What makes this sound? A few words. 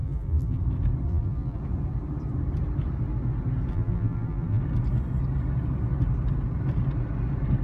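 car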